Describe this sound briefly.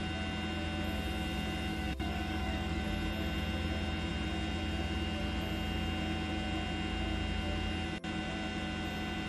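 A steady hum made of many fixed tones over a hiss, unchanging throughout.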